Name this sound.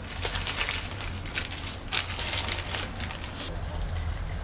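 insect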